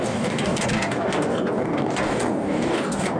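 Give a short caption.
Irregular metallic clicking and clatter of 25 mm cartridges feeding through an ammunition loading machine, over a steady loud mechanical noise.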